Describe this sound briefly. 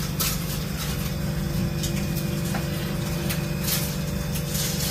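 A steady low hum with faint, irregular clicks and rustles scattered over it, about half a dozen in all.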